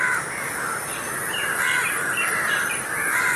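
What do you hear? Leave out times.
Crows cawing repeatedly outdoors, call after call with a few louder ones, over a steady faint high tone.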